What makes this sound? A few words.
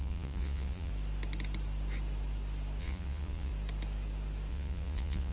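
computer mouse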